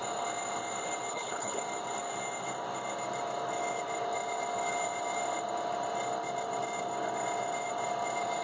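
Industrial tote mixer running steadily, its motor and drive giving a constant mechanical hum with a steady whine as the agitator shaft stirs viscous orange juice concentrate. The sound briefly drops near the end.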